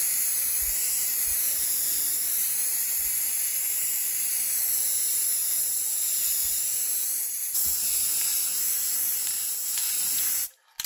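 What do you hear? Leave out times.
Aerosol spray-paint can spraying silver paint in long, steady hisses.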